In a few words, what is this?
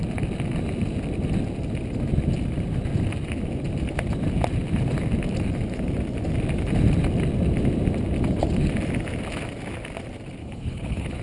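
mountain bike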